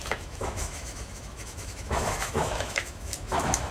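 Pencil writing on paper: faint scratching in several short runs of strokes.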